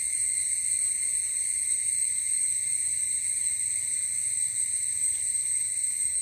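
Steady high-pitched chorus of insects, several thin tones held without change.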